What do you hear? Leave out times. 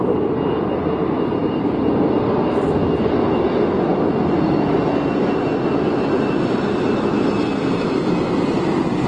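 Four-engined Singapore Airlines Cargo Boeing 747 freighter climbing out and passing overhead: a loud, steady jet roar.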